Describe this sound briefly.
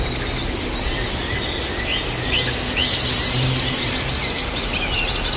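Several small forest songbirds chirping and trilling over a steady low background rumble.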